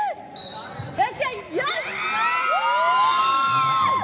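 Excited shouting from kabaddi players and onlookers in a hall during a raid. Long drawn-out calls rise and fall, and one holds steady near the end. A sharp knock comes about a second in.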